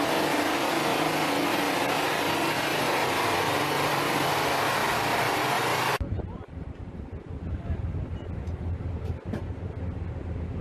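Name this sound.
aircraft noise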